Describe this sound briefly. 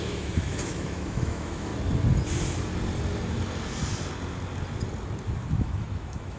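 Road traffic: a motor vehicle passing.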